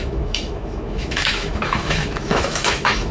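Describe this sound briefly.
A sheet of paper rustling and crinkling several times as it is handled and pulled off a desk.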